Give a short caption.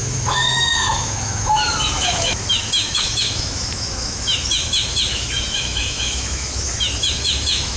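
Birds calling: short high chirps repeated in quick series throughout.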